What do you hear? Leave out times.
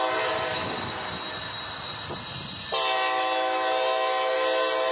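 Air horn of a CSX freight train's lead GE ET44AH locomotive, sounded in a series of blasts: two long ones, shorter ones after them, and a final long blast that is the loudest, as the locomotives pass close by. After the horn stops the engines and the rolling cars rumble and rattle past.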